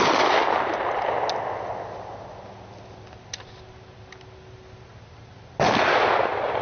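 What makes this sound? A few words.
gunshot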